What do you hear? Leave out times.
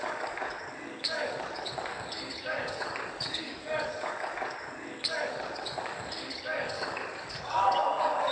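Live court sound of a basketball game in a sports hall: a basketball bouncing on the hardwood and players' voices calling out across the court.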